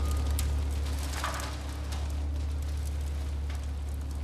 zerkleinerungsmaschine und antransport von biomaterialien - wärme ca 50 grad lufttemperatur gefühlte 100 prozent
- soundmap nrw
project: social ambiences/ listen to the people - in & outdoor nearfield recordings
robert - zapp - strasse, städtische kompostieranlage